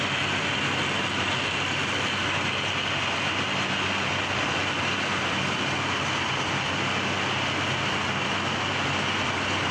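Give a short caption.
Machinery running steadily: an even mechanical noise with a low hum under a continuous hiss, unchanging throughout.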